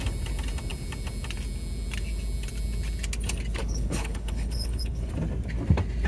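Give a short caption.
Vehicle engine running with a steady low rumble.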